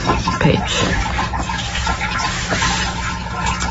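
Soft rustle of a paper coloring-book page being turned by hand.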